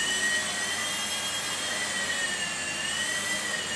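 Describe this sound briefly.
Blade mSR micro RC helicopter flying, its small electric rotor motors giving a high whine that wavers up and down in pitch as the throttle changes, over a steady airy hiss.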